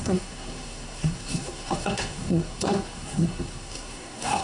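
Chef's knife cutting the peel off a fresh ginger root on a wooden cutting board: a string of short, irregular scrapes and taps.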